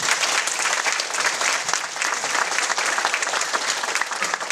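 Audience applauding, many hands clapping. It starts suddenly and dies down near the end.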